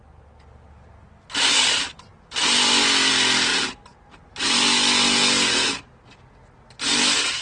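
Battery-powered pumpkin carving tool buzzing in four short runs of about a second each as it cuts into a pumpkin, stopping briefly between runs.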